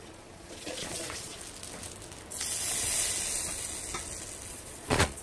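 Turmeric, chilli powder and salt sizzling in hot oil in a metal wok as a spatula stirs them; the sizzle builds about half a second in and grows louder about two and a half seconds in. A sharp knock, the loudest sound, comes about four and a half seconds in, with a smaller one just after.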